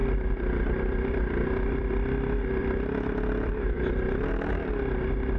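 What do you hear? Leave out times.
Honda CRF250L's single-cylinder four-stroke engine running as the dirt bike is ridden along a rough trail, its pitch rising and falling with the throttle, with knocks and rattles from the ground.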